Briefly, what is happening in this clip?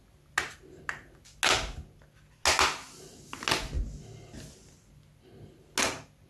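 Plastic back cover of a Tecno Camon 12 phone being pried off by hand, its clips popping loose in a string of sharp, irregular clicks.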